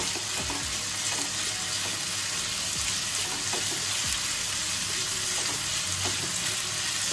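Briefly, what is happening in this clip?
Chopped onions, garlic and ginger sizzling in hot oil in a nonstick wok, stirred with a spatula that scrapes and taps against the pan now and then.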